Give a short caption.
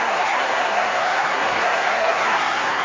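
Tennis rally on a grass court.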